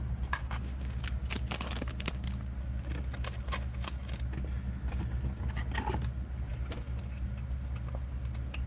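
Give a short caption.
Trading cards and a clear plastic card holder handled on a table: scattered light clicks and rustles over a steady low hum.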